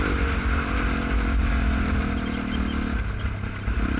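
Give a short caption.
Quad (ATV) engine running under throttle while being ridden.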